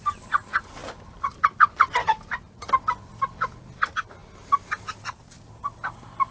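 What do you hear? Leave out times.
A flock of young American Bresse chickens clucking and calling in short, scattered notes.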